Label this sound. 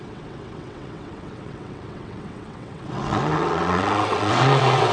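car engine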